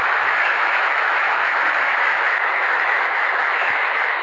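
Steady, dense noise like applause from a crowd, with no pitched sound in it.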